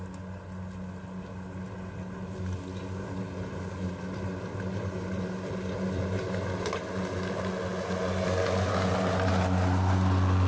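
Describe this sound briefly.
Ryobi 40-volt battery-powered self-propelled lawn mower running while cutting grass: a steady electric-motor and blade hum with a low, even tone.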